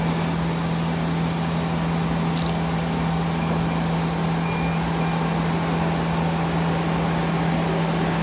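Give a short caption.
Steady machine hum with a strong low tone from the powered-up Okuma Spaceturn LB3000-EXMYC CNC lathe, with a few faint, short high beeps now and then.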